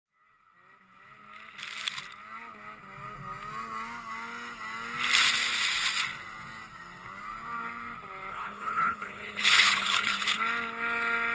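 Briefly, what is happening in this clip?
A Ski-Doo Summit X snowmobile's two-stroke engine (800R E-TEC) running under throttle in deep powder. Its pitch rises and falls as the rider works the throttle, with several loud rushes of noise in between.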